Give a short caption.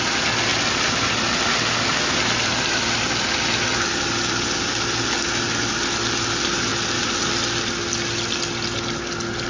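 Shrimp and tomato sauce cooking in a frying pan.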